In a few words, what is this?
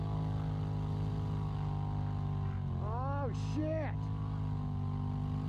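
ATV engine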